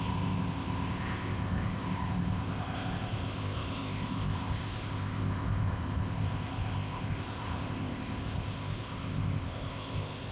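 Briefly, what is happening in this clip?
Used 40 cu ft Gemco V-blender vacuum dryer running under test, its belt and gear drive turning the shell: a steady mechanical rumble with a whine that wavers slightly in pitch.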